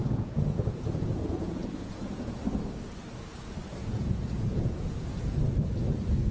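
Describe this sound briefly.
Steady rain with distant thunder rumbling in several long rolls.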